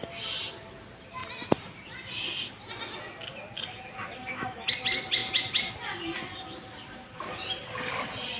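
An animal call around the middle, quavering in about five quick pulses, among scattered short chirps, with a single sharp click about one and a half seconds in.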